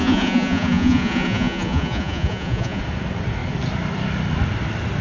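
Motor scooters riding past on a street. One engine note is loud at first and fades away about two seconds in, and a lower engine hum passes a little later over steady traffic noise.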